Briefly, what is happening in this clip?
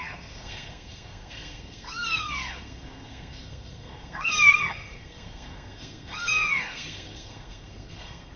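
Tiny kitten meowing over and over.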